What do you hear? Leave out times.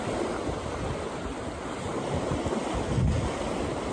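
Choppy lake waves washing and breaking on a rocky shore, with wind rushing over the microphone.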